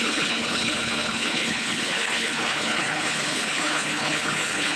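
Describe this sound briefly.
Belt-driven wheat flour mill (chakki) running, driven by a 20 HP electric motor: a steady hum with a dense grinding whir, and a high whine that slowly sinks and rises in pitch a couple of times.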